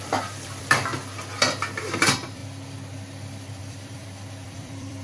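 Metal pan and lid clinking as the pan is covered, four sharp knocks in the first two and a half seconds, then a steady low hum.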